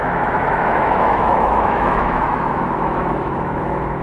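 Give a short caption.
Propeller aerobatic plane's nine-cylinder M-14P radial engine droning through aerobatic figures.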